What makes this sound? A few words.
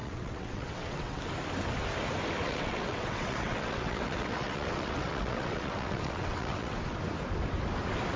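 ocean waves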